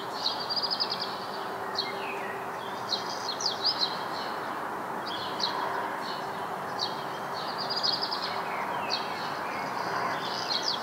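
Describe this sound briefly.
Room ambience: many small birds chirping and twittering outside in quick, repeated short calls, over a steady even background noise.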